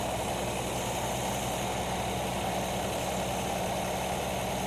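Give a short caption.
Old dump truck's engine idling steadily just after a cold start.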